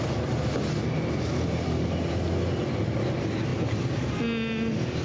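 Loud, steady rumble of road traffic. A short steady tone comes about four seconds in.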